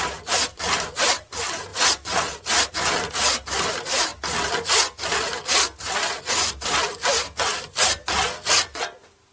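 Hand saw cutting down the wedge kerf in the top of a wooden axe handle, in quick back-and-forth strokes, about three a second. The sawing stops near the end.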